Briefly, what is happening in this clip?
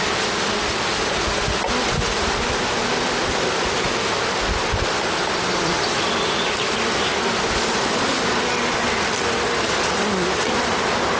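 Honeybees buzzing steadily around an open hive.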